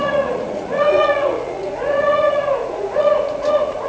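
A small stage dragon gives a string of about five pitched, animal-like cries that rise and fall. The longest comes about two seconds in, and two short ones close together come near the end.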